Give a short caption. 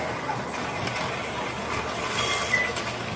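HO-scale model Glacier Express train running on its track: the locomotive's motor hums steadily as it hauls the coaches round a curve.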